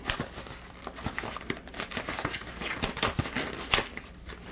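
A small cardboard box being handled and its flaps pried open: irregular crinkling, scraping and clicking of cardboard, with a louder crackle a little over three and a half seconds in.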